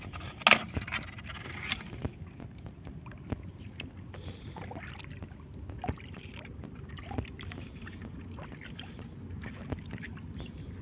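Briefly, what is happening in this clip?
Steady low rumble of shallow water and wind at the shoreline.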